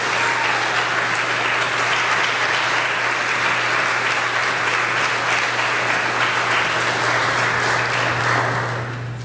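Congregation applauding steadily, dying away near the end.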